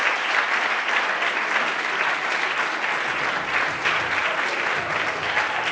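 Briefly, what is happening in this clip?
Wedding guests applauding steadily, a dense patter of many hands clapping.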